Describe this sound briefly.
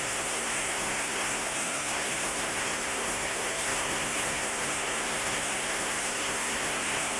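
Heavy hailstorm with rain: a steady, dense hiss of hail and rain falling, unbroken throughout.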